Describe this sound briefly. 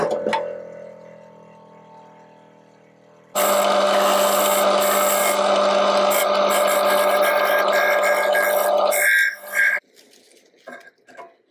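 Wood lathe running steadily.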